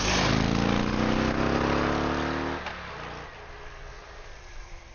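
Harley-Davidson Road King Special's V-twin, on its standard exhaust, accelerating hard: a deep engine note rising in pitch for about two and a half seconds, then dropping off to a quieter run.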